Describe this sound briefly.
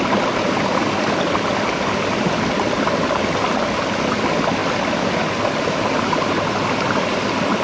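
Mountain river flowing: a steady, unbroken rush of water.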